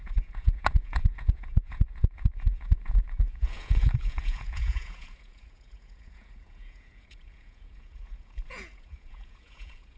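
Running footsteps on grass thud against the body-worn camera, about three to four a second. About three and a half seconds in comes a loud hiss of a body landing and sliding on a wet plastic Slip 'N Slide, lasting about a second and a half, then quieter sliding.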